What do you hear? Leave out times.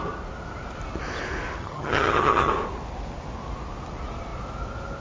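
A young man crying.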